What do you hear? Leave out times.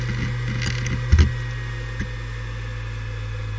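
Seagate Barracuda ES ST3250820NS 7200 rpm hard drive seeking with rapid clicking.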